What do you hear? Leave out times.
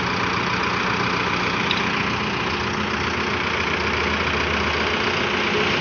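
Manitou Ranger backhoe loader's diesel engine running steadily while the backhoe boom is worked on the hydraulics.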